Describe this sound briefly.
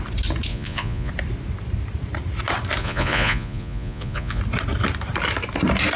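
Trading-card deck packaging being torn open by hand: the cardboard box and plastic wrapping crinkling and tearing in irregular bursts, with scattered clicks and rustles as the cards are pulled out.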